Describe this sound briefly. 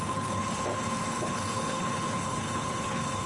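Cab noise of a BB 17000-class electric locomotive moving slowly: a steady hum and rumble with a high whine held throughout.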